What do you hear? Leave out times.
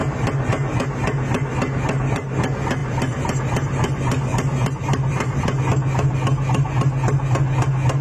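Power hammer forging a red-hot knife blade: rapid, even blows of the ram on the steel, over a steady low hum.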